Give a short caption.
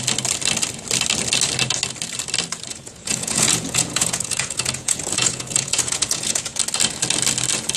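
Hail pelting down in a heavy storm: a dense, continuous clatter of hailstones striking the ground and nearby surfaces, mixed with pouring rain.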